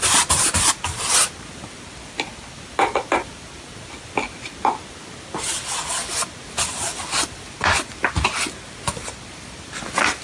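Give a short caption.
Wide flat bristle brush spreading gesso over a stretched canvas: soft, scratchy brush strokes, one after another, with a few small clicks and taps between them.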